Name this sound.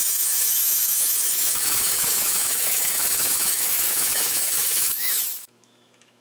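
angle grinder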